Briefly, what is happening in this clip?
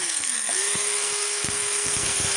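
Cordless 24V mini chainsaw cutting through a small branch: a steady electric motor whine with a rapid crackle of the chain biting the wood.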